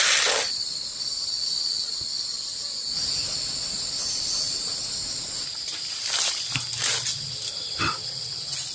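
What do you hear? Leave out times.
Insects chirping in a high, pulsing trill.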